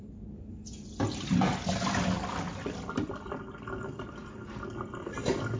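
Water poured out of a stainless steel bowl splashing into a stainless kitchen sink, starting about half a second in. A metal bowl clanks once just after the water starts, and again lightly near the end.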